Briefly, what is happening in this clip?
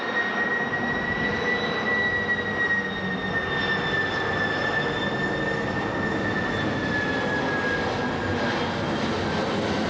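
Airbus A330 jet airliner passing low overhead on approach with its landing gear down.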